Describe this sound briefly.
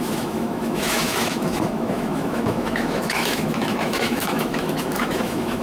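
Handling of a small cardboard box and its packaging.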